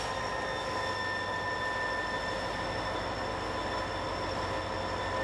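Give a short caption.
Slow-moving freight train with its wheels squealing in several drawn-out tones that slowly shift in pitch, over the low rumble of a diesel locomotive.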